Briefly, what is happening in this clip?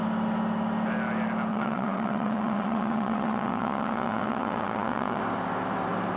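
Heavy diesel engines of a Caterpillar road reclaimer and the tanker truck coupled to it, running steadily with a strong low hum as the reclaimer mixes the roadbed soil with liquid stabilizer.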